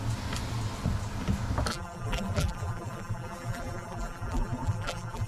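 Raw potato slices dropped one by one into a plastic bowl of batter: a few short, soft taps, the sharpest about two and a half seconds in, over a steady low hum.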